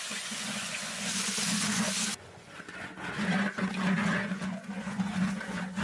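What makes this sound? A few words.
knife; frying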